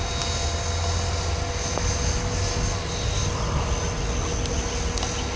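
Align T-Rex 450 Pro electric RC helicopter in flight, its motor and rotor giving a steady whine and hum.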